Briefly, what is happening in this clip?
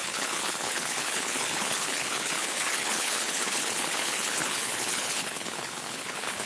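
Heavy monsoon rain falling.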